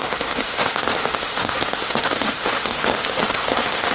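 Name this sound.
rain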